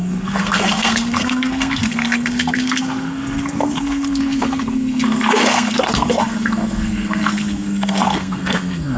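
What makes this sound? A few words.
water splashing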